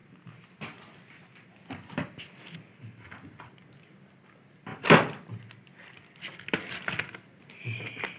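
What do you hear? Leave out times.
Wrapped chocolate bars and a plastic tray box being handled.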